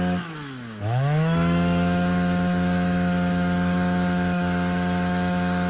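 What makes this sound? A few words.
brush cutter engine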